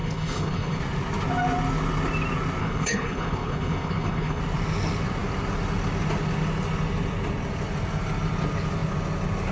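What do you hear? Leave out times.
Heavy diesel tipper truck's engine running steadily while the truck tips its load.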